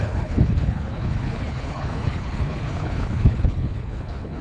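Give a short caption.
Wind buffeting the microphone on a moving motorcycle, over a steady low rumble of engine and road noise.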